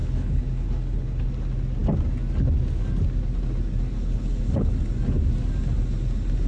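Car idling with a steady low hum, and the windshield wipers sweeping with a short thump every two and a half seconds or so, the loudest about two thirds of the way in.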